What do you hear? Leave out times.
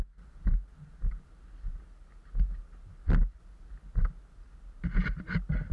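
Footsteps thudding down a rocky dirt trail, with the body-worn camera jolting at each step.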